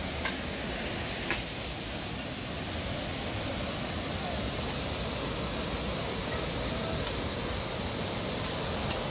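Steady rushing of water flowing over a dam, with a few faint clicks scattered through it.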